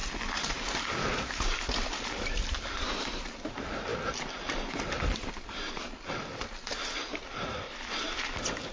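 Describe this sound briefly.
Mountain bike riding over rough dirt and rock singletrack: tyres rolling on the ground, with frequent sharp clicks and knocks as the bike rattles over rocks and roots.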